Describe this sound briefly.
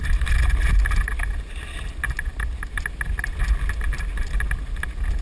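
Mountain bike descending a rough dirt and rock trail, heard from a helmet camera: a steady rumble of wind on the microphone and tyres over the ground.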